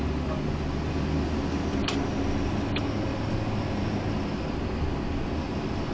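Vehicle engine and road noise heard from inside the cab while driving at low speed: a steady hum with low engine tones. Two sharp clicks come a little under a second apart near the middle.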